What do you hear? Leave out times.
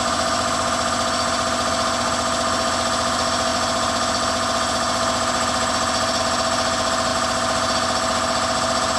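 Air compressor running loudly and steadily: an even machine drone with a fast pulse underneath.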